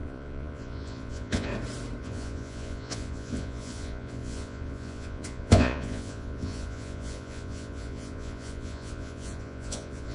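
Hands rolling and pressing a log of bread dough on a silicone baking mat: soft rubbing and handling noise with a few dull knocks on the counter, the loudest about halfway through. A steady low hum runs underneath.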